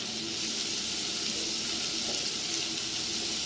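Chopped onion and crushed garlic sizzling steadily in hot coconut fat in a pot on the stove.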